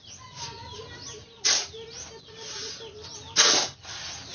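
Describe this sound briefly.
Steel shovel scraping into and turning over a dry sand-and-cement mix.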